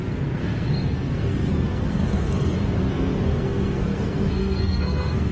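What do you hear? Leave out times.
Busy city street ambience: a steady din of traffic, with vehicle engines running.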